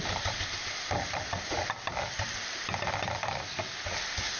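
Seasoned steak sizzling in a nonstick frying pan, with a utensil repeatedly clicking and scraping against the pan as the meat is moved around.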